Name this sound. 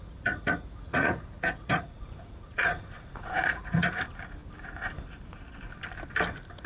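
dove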